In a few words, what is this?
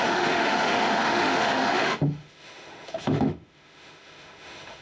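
blowtorch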